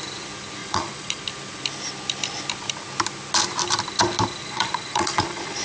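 Metal triple-peak zipper rake worked in the keyway of a Master Lock Fortress padlock under tension, the pick and pins giving irregular metallic clicks: one sharp click about a second in, faint light ticks, then a run of louder clicks in the second half.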